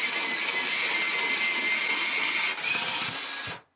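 Electric pencil sharpener motor whining steadily as it grinds a Brutfuner colored pencil to a point. A little under three seconds in, the pitch and level drop slightly, and the motor stops shortly before the end.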